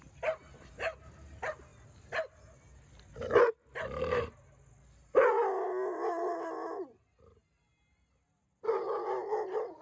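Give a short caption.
Pit bull howling.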